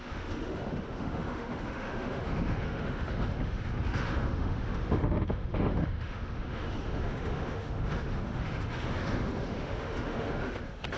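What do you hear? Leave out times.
Wind buffeting the microphone of a camera riding along on a fast mountain-bike descent, with scattered rattles and knocks from the bike over rough ground.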